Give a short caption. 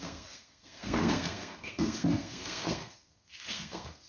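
Cardboard shipping box being opened by hand: flaps pulled back and packing inside rubbed and shifted, in irregular scraping rustles with a couple of sharp knocks.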